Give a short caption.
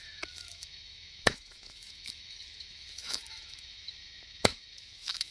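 Hand chopping with a knife on a cutting board.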